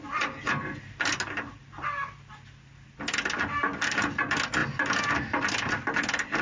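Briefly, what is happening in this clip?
Hand socket ratchet clicking in runs of strokes as the radiator mounting bolts are tightened.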